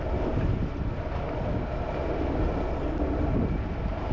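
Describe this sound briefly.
Wind buffeting the microphone aboard a small fishing boat on choppy sea. Underneath are waves washing against the hull and the boat's engine running steadily.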